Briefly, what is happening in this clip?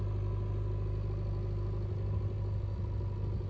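JCB 3DX Xtra backhoe loader's four-cylinder diesel engine running under load as the front bucket pushes and carries a large stone.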